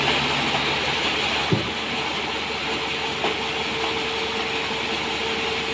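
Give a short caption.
Large band sawmill running, its blade cutting lengthwise through a big trembesi (rain tree) log with a steady mechanical noise.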